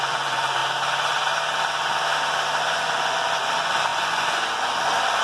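BMW engine running steadily at raised revs with a rattle from the engine. The rattle comes from a faulty intake VANOS (variable valve timing) cam gear.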